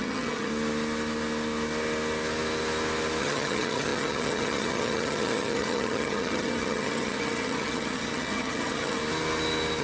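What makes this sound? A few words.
boat motor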